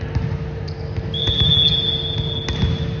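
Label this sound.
whistle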